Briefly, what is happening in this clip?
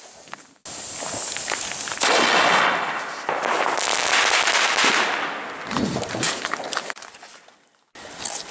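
Fireworks going off: rocket bursts and crackling.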